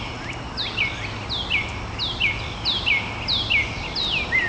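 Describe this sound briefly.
Songbirds singing and calling.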